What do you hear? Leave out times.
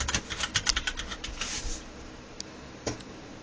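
Computer keyboard typing.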